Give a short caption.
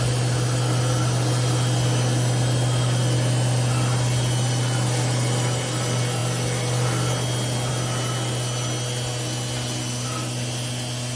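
4-axis CNC router carving a foam block into a car model: the machine hums steadily while the spindle's bit cuts the foam with a rushing noise.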